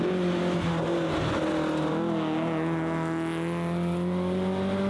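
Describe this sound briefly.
Volvo 122S rally car's four-cylinder engine driven hard, its pitch climbing through the revs and dropping back at each gear change and lift of the throttle, several times over, with road and tyre noise beneath.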